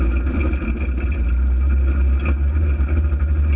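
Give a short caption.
Polaris RZR 800 side-by-side's engine running steadily while driving, with a heavy low rumble and a few slight dips in level.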